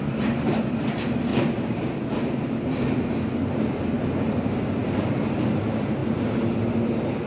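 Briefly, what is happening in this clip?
Vintage R1/R9-series New York City subway train running past along the platform: a steady, loud rumble of steel wheels on rail with clattering over the rail joints.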